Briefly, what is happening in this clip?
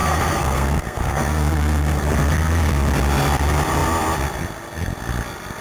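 Racing quad's engine run hard at full throttle, heard up close from the rider's helmet, loud and rough. The throttle is chopped briefly several times for corners and jumps.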